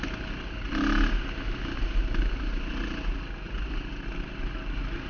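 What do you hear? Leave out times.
Dirt bike engine running along a trail, heard on board with a steady low rumble.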